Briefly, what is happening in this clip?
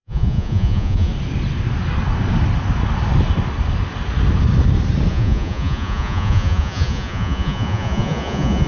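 Steady low rumble of outdoor city street ambience.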